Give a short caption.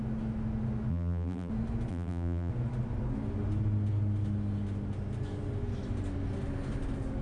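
Bus running along a road, heard from on board: a steady drone over tyre and road noise.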